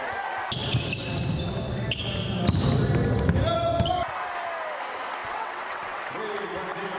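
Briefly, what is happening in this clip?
Basketball bouncing on a hardwood court amid voices and crowd noise in a large echoing hall.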